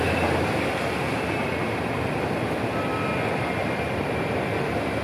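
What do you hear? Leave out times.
Austal 39.9 m high-speed catamaran's MTU diesel engines running steadily under way at low speed while berthing, with the churn of its wash at the stern.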